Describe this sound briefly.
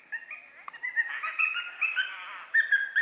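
Coyote vocalizations.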